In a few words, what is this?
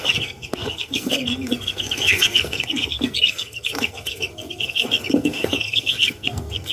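duckling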